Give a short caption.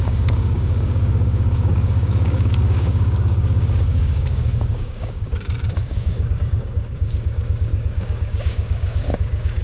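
Side-by-side utility vehicle's engine running steadily under way.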